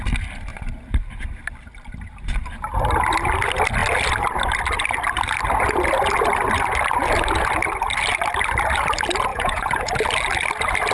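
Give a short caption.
Fast river water rushing and bubbling over a camera held underwater, heard through its waterproof housing.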